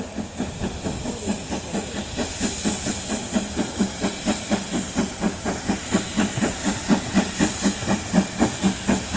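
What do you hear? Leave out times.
Steam locomotive working a passenger train.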